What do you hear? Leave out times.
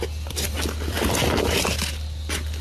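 Cardboard box and long grass leaves being handled at close range: irregular rustling, crinkling and scraping with small knocks against the box.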